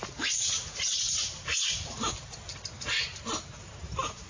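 Macaques screaming: several loud, harsh shrieks in the first two seconds, another about three seconds in, and softer calls in between.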